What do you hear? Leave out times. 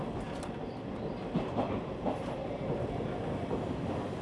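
Running noise inside a KiHa 48 diesel railcar, heard from a seat by the window.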